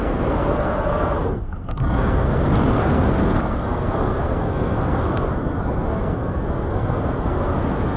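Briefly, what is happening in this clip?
Wind buffeting the microphone of an action camera held out from a tandem paraglider in flight.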